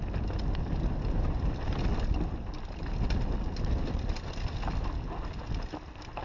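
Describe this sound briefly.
Wind buffeting the camera microphone on a fast mountain-bike descent, with the tyres of a Trek Fuel EX 8 full-suspension bike crunching over a stony singletrack and many sharp clicks and knocks from the bike and loose stones.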